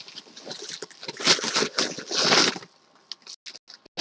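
Packing material rustling and crinkling as a shipped package is unwrapped, with plastic bubble wrap being handled. A few light clicks and taps follow near the end.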